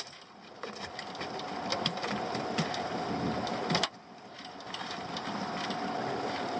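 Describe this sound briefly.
Small boat's outboard motor idling steadily, with scattered clicks and knocks of handling in the boat.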